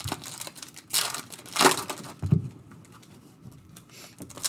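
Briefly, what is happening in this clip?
Foil trading-card pack wrapper being torn open and crinkled by hand, in short faint bursts of tearing and rustling with pauses between them.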